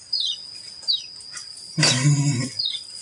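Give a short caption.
Outdoor ambience.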